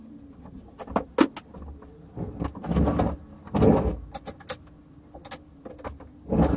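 Wooden birdcage being handled and turned about: a couple of sharp clicks about a second in, then three short scraping, rumbling bursts.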